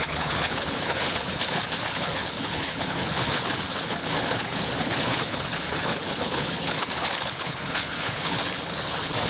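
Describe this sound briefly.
SSI PRI-MAX PR4400 twin-shaft industrial shredder tearing apart dishwashers: a continuous loud crunching and cracking of sheet metal and plastic being ripped between the cutter shafts, over a steady drive hum.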